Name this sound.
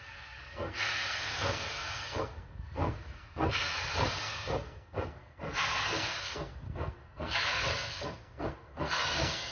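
steam locomotive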